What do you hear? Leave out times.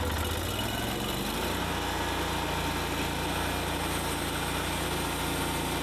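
The 35 HP engine of a Hud-Son Oscar 336 Pro bandsaw mill, just started.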